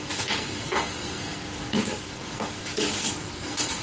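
Crow's beak pecking and picking at wallpaper at the foot of a wall: a string of sharp, irregular clicks, about two a second.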